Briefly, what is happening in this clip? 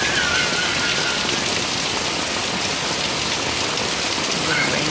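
Heavy rain pouring steadily onto a lawn and a wooden deck: an even, dense hiss of falling rain.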